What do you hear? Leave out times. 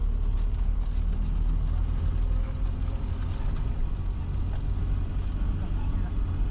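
A motor vehicle's engine running steadily under a heavy, constant low road rumble, with voices speaking briefly now and then.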